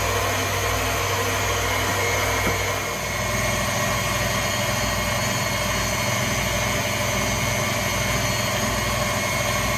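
Electric stand mixer running at low speed, its wire whisk beating heavy cream in the bowl to churn it into butter. A steady motor hum that dips briefly and settles a little higher about two and a half seconds in.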